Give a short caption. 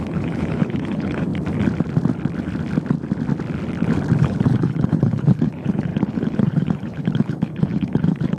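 Wind buffeting the microphone and the rumble of bicycle tyres rolling over a rough dirt field track during a ride, a continuous unsteady noise.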